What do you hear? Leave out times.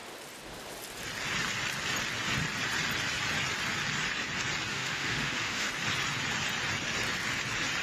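Heavy downpour of rain and hail, a steady rushing hiss.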